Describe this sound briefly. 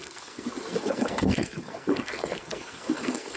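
Rowboat under oars at a steady stroke.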